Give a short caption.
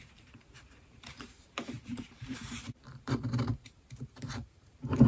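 Hands working on a cordless drill's motor housing.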